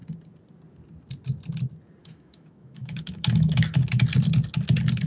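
Typing on a computer keyboard: a few scattered keystrokes at first, then fast continuous typing from a little past halfway.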